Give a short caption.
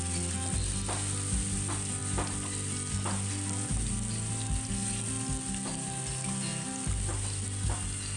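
Garlic, lemongrass and ginger sizzling steadily in hot oil in a non-stick wok, stirred with a wooden spatula that now and then scrapes and taps against the pan.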